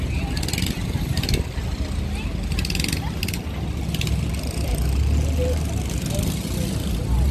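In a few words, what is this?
boat engine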